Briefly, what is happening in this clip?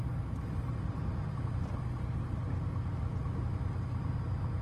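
SOCATA TB20's six-cylinder Lycoming engine and propeller running at low power, heard inside the cabin as a steady low drone while the aircraft rolls out after touchdown.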